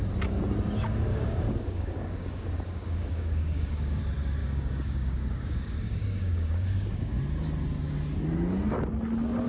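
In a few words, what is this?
car engine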